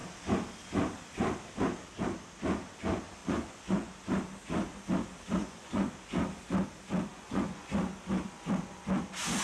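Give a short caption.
DR class 52 2-10-0 steam locomotive labouring to start a heavy train of over 1000 tonnes on a gradient.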